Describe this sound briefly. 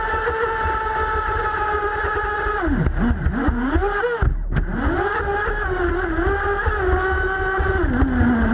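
Twin-engine RC boat's motors running under the onboard camera.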